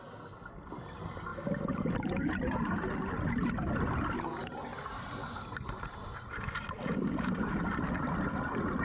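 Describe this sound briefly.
Scuba diver breathing through a regulator underwater.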